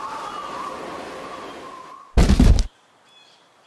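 A single heavy thump about two and a half seconds in: a plush hand puppet dropping onto a wooden stage ledge. Faint high bird chirps follow near the end.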